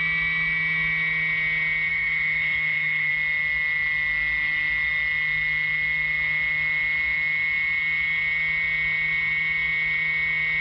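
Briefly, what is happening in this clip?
Brushless electric motor of a HobbyKing Phoenix 2000 motor glider running steadily in flight.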